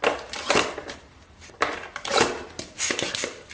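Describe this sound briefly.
An advent calendar being handled and a door pressed open: irregular taps, clicks and scraping rustles.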